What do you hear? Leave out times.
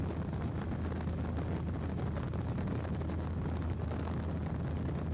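Steady wind rush over a handlebar-mounted microphone at motorway speed, over the constant low drone of a Triumph Tiger 1050's three-cylinder engine cruising at steady revs.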